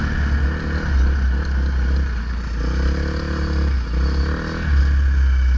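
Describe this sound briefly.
Dirt bike engine running through a lap of a dirt track, its pitch rising and falling with the throttle, heard from a camera on the bike with heavy wind rumble on the microphone.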